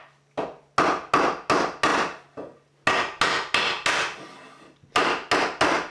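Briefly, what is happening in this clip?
Wooden mallet striking a chisel into wood in quick runs of sharp blows, with short pauses between runs.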